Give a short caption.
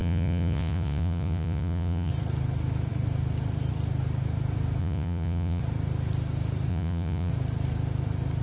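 Steady low rumble of a car heard from inside the cabin.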